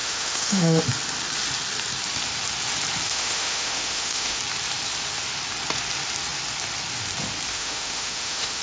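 Lamb chops and fresh stinging nettles sizzling steadily in butter in a frying pan, with a few faint clicks of metal tongs turning them.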